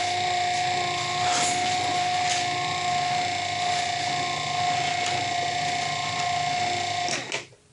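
Restored DC windscreen wiper motor running unloaded, a steady electric whine from the motor and its reduction gearing with a few light clicks, while the output crank turns slowly. It cuts off suddenly near the end.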